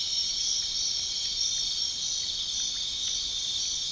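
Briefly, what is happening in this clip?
Nocturnal rainforest insect chorus: a dense, steady, high-pitched buzzing and trilling, with one voice pulsing rapidly. A few faint, short, higher notes are scattered through it.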